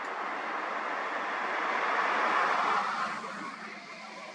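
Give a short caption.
Road traffic.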